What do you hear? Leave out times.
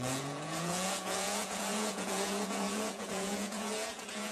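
Diesel pickup truck engines at hard throttle.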